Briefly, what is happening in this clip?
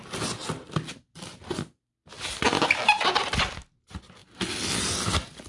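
Scissors cutting and tearing through packing tape on a polystyrene foam box, in several rough bursts with brief pauses between.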